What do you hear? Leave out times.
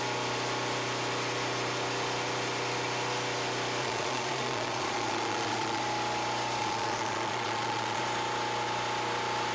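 EF2600 portable generator's engine running steadily under a lamp load.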